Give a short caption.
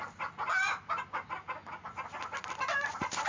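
Chickens clucking in a rapid, unbroken chatter, with a few louder squawks standing out.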